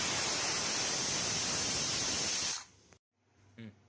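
Aluminium stovetop pressure cooker whistling: its weighted valve releases steam in one loud, steady hiss that cuts off about three seconds in. It is one of the two whistles counted to time the pressure cooking.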